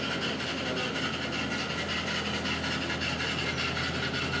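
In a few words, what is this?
model train whistle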